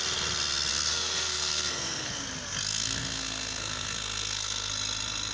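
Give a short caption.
Diesel engine of an Implanor Bell SC-800 sugarcane loader running.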